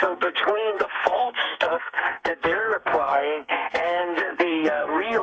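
Speech only: a man talking without pause on a radio broadcast.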